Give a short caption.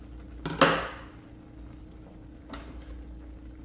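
Kitchen cooking sounds over a steady low hum: a few short clatters of pots, lids or utensils.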